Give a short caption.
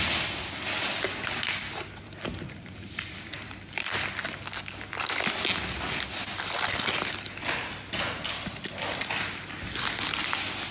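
Clear plastic wrapping on a roll of wallpaper crinkling and crackling as it is handled and torn off, in many short irregular crackles and clicks.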